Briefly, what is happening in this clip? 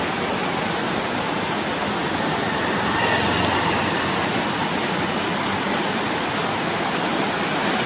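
Koshi River in flood at danger level, its muddy water rushing in a steady, unbroken roar of flowing water.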